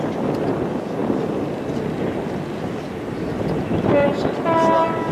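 A ship's horn starts sounding about four seconds in, a long blast with several overtones, given as part of a horn salute between departing cruise ships. Before it there is a steady rush of wind and distant background noise.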